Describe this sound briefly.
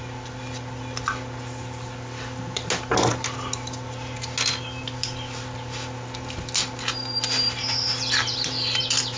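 A steel pick prying and scraping at a soldered-on metal shield cover on a small circuit board, with scattered clicks, light metallic clinks and short scratchy squeaks.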